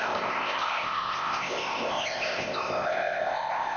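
Basketball bouncing on a hardwood gym floor during live play, over a steady murmur of crowd voices echoing in the gym.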